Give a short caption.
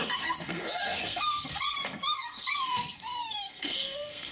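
Border collie puppies whining and yipping: many short, high calls that rise and fall, overlapping in quick succession.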